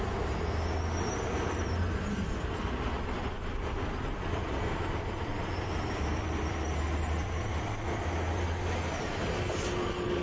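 Truck engine running steadily with a low rumble. Near the end the sound cuts abruptly to a louder, brighter one.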